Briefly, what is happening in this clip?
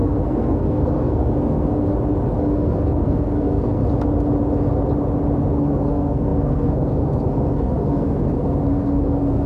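DAF semi-truck driving on the highway, heard from the cab: a steady engine drone with a strong constant hum over road rumble.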